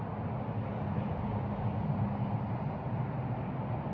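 Steady outdoor background noise: an even low rush with a faint hum about the middle. There is no distinct event.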